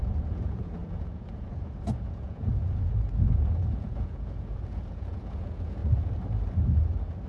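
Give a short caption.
Mazda 3 driving, heard as an uneven low rumble of road and tyre noise.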